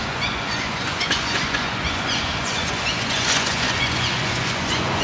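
Outdoor woodland ambience: a steady hiss with scattered short, high bird chirps and the light crackle of dry leaves being handled by a foraging macaque.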